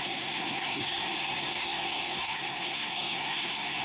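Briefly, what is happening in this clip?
Vertical band saw mill running steadily, its blade cutting through small green logs as they are fed through. The drive machinery makes a steady engine-like drone that continues throughout.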